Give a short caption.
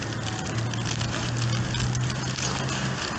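Wet snow falling, with faint irregular pattering and ticking on surfaces.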